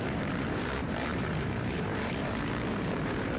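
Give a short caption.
Racing ATV engines running hard, revving up and dropping back as quads go by on the course.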